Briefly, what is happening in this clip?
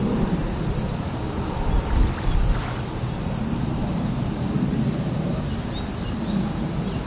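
A steady high-pitched chorus of insects.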